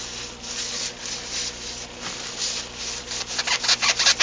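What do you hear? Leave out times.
Towel rubbing on the fan motor's metal shaft as it is wiped clean. The shaft is scored from running dry.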